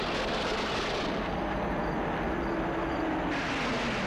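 Car engine and tyre noise from a small hatchback driving toward the listener, loud and steady, with a tone that falls in pitch in the second half.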